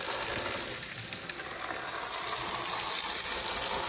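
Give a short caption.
Small-scale model trains running on a layout: a faint steady hiss that swells and fades, with light scattered ticks from the wheels on the track.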